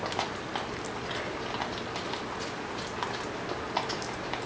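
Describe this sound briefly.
A puppy licking and smacking at peanut butter on a metal spoon.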